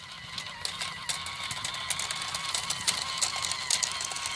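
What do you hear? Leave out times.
Homemade LEGO RC truck with tracks driving over dirt.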